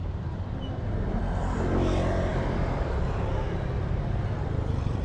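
A motorcycle engine idling under street traffic noise, with a vehicle passing close by about one and a half seconds in, swelling and then fading.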